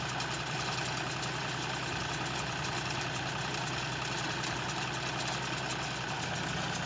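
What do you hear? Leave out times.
John Deere 5045 D tractor's three-cylinder diesel engine running steadily under load while it drives a working round baler.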